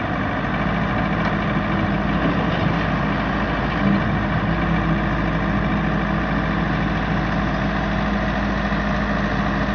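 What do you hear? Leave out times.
Bobcat skid-steer loader's diesel engine running steadily.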